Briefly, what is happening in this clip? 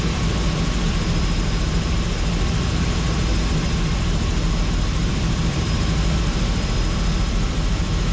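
Helicopter running steadily, a constant loud drone of engine and rotor with a faint high whine over it.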